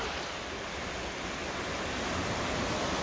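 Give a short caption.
Ocean surf.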